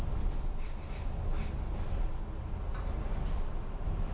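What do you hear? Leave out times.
Steady low rumble of a double-decker bus on the move, heard from inside the upper deck, with scattered brief clicks and rattles.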